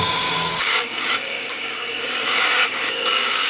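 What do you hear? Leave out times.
Spinning wood on a lathe being sanded and cut with a turning tool: a dry rubbing, rasping hiss that changes abruptly several times.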